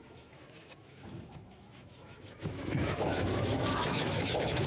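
A long metal blade scraping and rasping through the slot of a cardboard frame as it is worked through to cut the paper piece inside. It starts about two and a half seconds in, after near silence, and goes on as a steady rough scrape.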